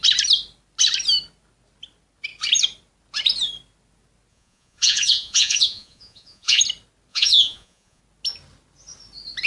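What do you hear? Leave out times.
Female European goldfinch in breeding condition calling.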